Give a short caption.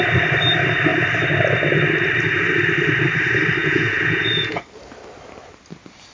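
A long draw through a glass water-pipe attachment on a desktop vaporizer.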